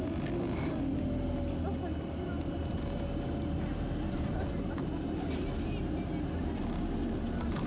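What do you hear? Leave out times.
Bus engine and drivetrain running while under way, heard from inside the bus: a steady drone with a pitched whine that drifts up and down a little.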